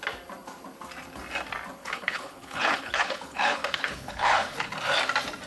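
Slate being worked by hand with a tool in quick, rough scraping strokes, about two a second and unevenly spaced, loudest in the middle.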